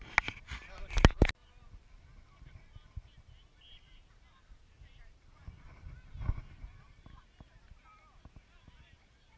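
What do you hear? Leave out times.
Handling noise on a GoPro Hero 4's housing.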